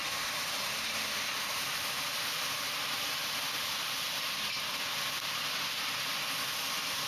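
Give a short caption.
Claas Lexion 540 combine harvester running steadily while cutting and threshing rapeseed, with a tractor and grain trailer running alongside.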